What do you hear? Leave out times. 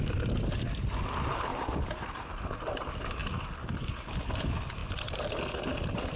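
Polygon Siskiu D5 mountain bike descending a dirt trail: wind noise on the microphone and tyres running over the ground, with frequent short knocks and rattles as the bike hits bumps.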